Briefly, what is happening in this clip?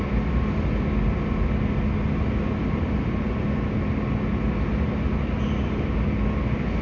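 Washington Metro subway train at the station: a steady hum and rumble that holds level.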